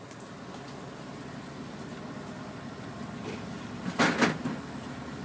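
Neoplan N116 Cityliner coach's Mercedes V8 diesel engine running on the move, heard inside the coach, slowly growing louder. A brief, louder rushing noise comes about four seconds in.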